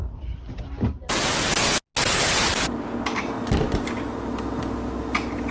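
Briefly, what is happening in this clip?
Clothes rustling with a few clicks and knocks as laundry is pushed into a top-load washing machine drum.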